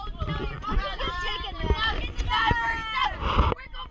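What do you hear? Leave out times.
Several children talking and shouting over one another in a car cabin, with a low rumble underneath. Sharp knocks and thumps cut in now and then.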